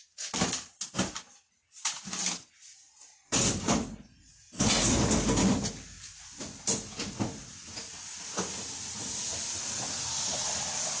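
A run of sharp knocks and clatter, then two heavy bangs about three and four and a half seconds in, followed by a steady hiss that builds toward the end: work noise from handling tools and parts under the truck.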